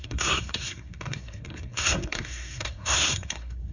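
Tape-runner adhesive dispenser drawn across cardstock, laying down glue tape in three short zipping strokes with small clicks between.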